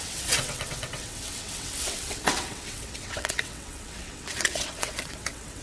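Scattered light knocks, taps and rustles of objects being handled, over a steady low room hum. The sharpest knock comes about two seconds in.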